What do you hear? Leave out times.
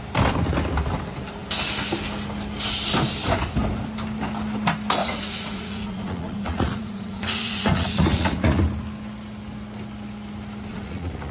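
Mercedes Econic refuse truck with a Faun Variopress body, its engine and hydraulics humming steadily while the Zoeller lifters tip wheelie bins. Repeated clattering bangs of bins against the lifter and hopper, with several short bursts of air hissing.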